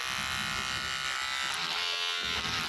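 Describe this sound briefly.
Electric hair clippers buzzing steadily as they are run over a plush toy dog's fur.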